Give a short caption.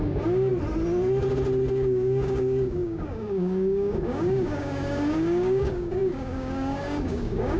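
Nissan Skyline drift car's engine revving up and down repeatedly through drifts, with tyre squeal.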